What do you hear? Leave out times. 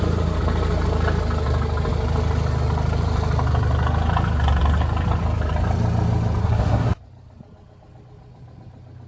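Mercedes engine in a converted GAZ-63 off-road truck running with a steady low drone as the truck creeps along.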